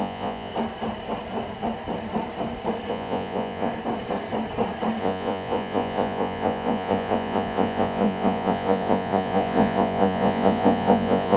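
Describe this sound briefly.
Steam locomotive Blanche, a narrow-gauge Hunslet saddle tank, piloting the Double Fairlie James Spooner, working a train in with a steady rhythm of exhaust beats that grows louder as it approaches and passes close.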